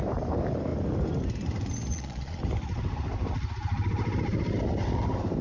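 Motor vehicle running on the move: a steady low rumble of engine and road noise.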